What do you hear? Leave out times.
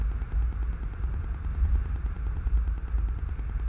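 Steady low rumble of a vehicle driving at highway speed on wet road, heard from inside the cabin: engine and tyre noise.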